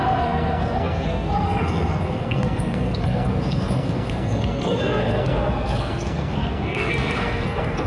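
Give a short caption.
Players and onlookers calling out and talking during a basketball game, with the ball bouncing on the court now and then.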